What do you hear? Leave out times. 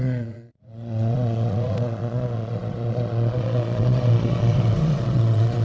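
Toyota Fortuner SUV's engine revving hard under load as its tyres spin and slide in soft sand, the pitch wavering up and down, over a hiss of thrown sand.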